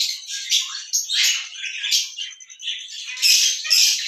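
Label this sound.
bird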